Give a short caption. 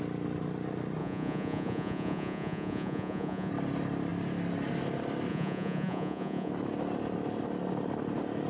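Motorcycle engine running steadily while riding, its pitch drifting gently up and down with speed, over steady wind and road noise.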